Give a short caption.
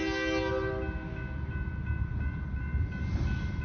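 Freight train passing a grade crossing.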